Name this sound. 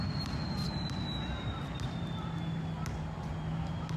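basketball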